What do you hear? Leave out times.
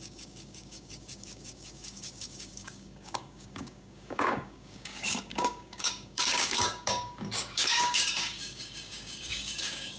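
Handheld twist spice grinder grinding seasoning into a bowl: a fast, fine crackle in two long runs, with a few sharp knocks between them.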